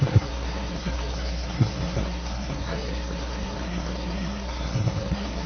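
Steady electrical mains hum in the sound system, with a few dull low thumps: a cluster near the start, one about one and a half seconds in, and another cluster near the end.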